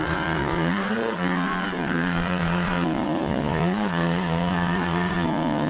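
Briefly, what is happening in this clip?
Kawasaki KX250F motocross bike's single-cylinder four-stroke engine, heard close up from on board, revving up and falling back again and again as the rider works the throttle and gears along the track.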